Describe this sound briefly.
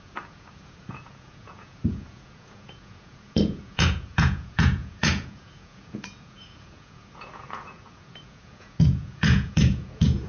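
Walnuts cracked with a pestle struck against the lid of a brass mortar: quick runs of three to five sharp knocks, six runs in all, with quieter clicking of shells being picked apart between them.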